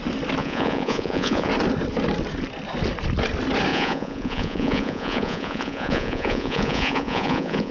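Giant Reign SX enduro mountain bike rolling slowly down a rocky dirt trail: tyres running over dirt and stones, with frequent clicks and knocks as the bike rattles over the bumps.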